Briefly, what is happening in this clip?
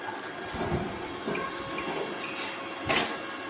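Arc welding on sheet steel: the electrode's arc crackling and sizzling steadily, with several sharper pops.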